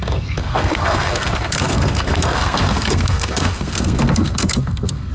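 A run of sharp clatters, knocks and splashes at the side of a kayak while a hooked bass is fought to the boat and a landing net is pulled out from among the rods, over a steady rumble of wind on the microphone.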